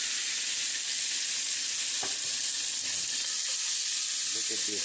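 Chopped onions sizzling in oil in a nonstick frying pan as a splash of shrimp stock goes in and a wooden spatula stirs them. There is one light knock about two seconds in.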